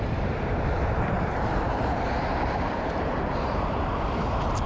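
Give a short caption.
Motor vehicle engine humming at a steady pitch.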